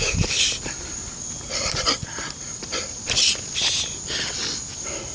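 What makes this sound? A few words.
breathing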